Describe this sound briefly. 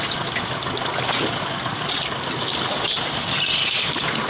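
Steady wind and water noise on an open boat.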